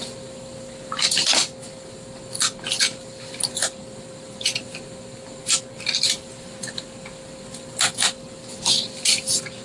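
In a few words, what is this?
paper handling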